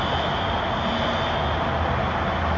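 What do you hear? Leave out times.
A siren sounding over steady city noise.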